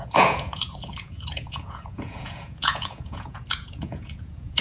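Close-miked mouth sounds of chewing food, with a loud, sharp smack about half a second in, then a few softer smacks and clicks.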